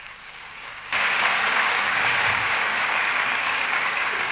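Audience applauding. It starts faintly, grows suddenly louder about a second in, then holds steady.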